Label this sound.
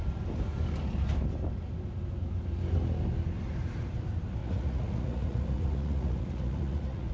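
auto-rickshaw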